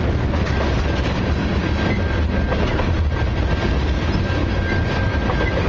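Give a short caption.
Freight cars of a long mixed freight train, tank cars and covered hoppers, rolling past at speed: a steady rumble of steel wheels on rail with clickety-clack from the wheels over rail joints. A faint high steady whine runs through much of it.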